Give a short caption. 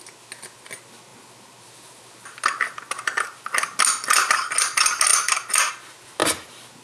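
Hands handling the parts of a tub drain kit out of its box: rustling of the plastic wrapping and light clicks, clinks and scrapes of the chrome-plated metal drain parts, in short bursts with pauses between.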